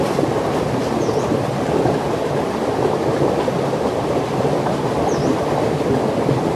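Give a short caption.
Steady rushing of flowing water.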